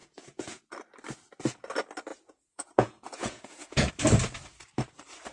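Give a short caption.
Hands pressing and smoothing freshly glued paper onto a cardboard vanity case: scattered light taps and rubs on paper.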